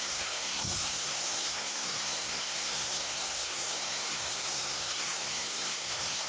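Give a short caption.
Spiced yogurt gravy bubbling and sizzling steadily in a pan as fried hilsa steaks are laid into it.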